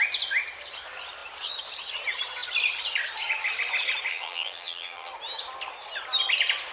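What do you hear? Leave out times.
Songbirds chirping and singing over one another, a busy chorus of short calls and rapid trills.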